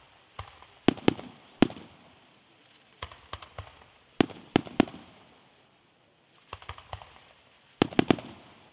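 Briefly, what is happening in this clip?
Aerial firework shells bursting in quick succession.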